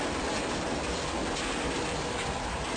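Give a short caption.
Freight train cars rolling past on the rails: a steady rumble of steel wheels with irregular clicks as the wheels cross rail joints.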